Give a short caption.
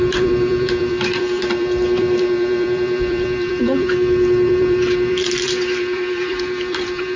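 Steady electrical hum on one low tone, with scattered light clicks and crackles of cooked crab shell being pulled apart by hand.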